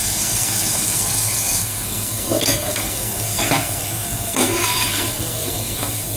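Rice-and-chickpea-flour chakli frying in hot oil in a nonstick pan: a steady sizzle, with a few light knocks about two and a half, three and a half and four and a half seconds in as the pieces are turned over.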